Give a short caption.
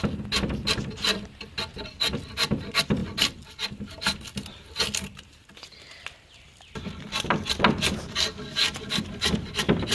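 Straight drawknife stripping bark from a small log fence post: quick, repeated scraping strokes of the blade through bark and wood.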